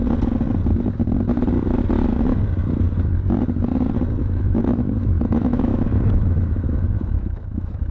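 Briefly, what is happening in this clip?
Trail motorcycle engine running as the bike rides a rough dirt path, with a constant clattering and rattling from the bike jolting over the ground.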